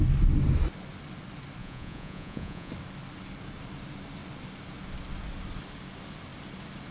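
A low rumble stops abruptly about half a second in. After it come steady cricket chirps: short high chirps of three or four quick pulses, repeating a little more often than once a second, over a faint low hum.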